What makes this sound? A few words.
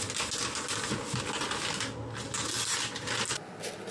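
wrapping paper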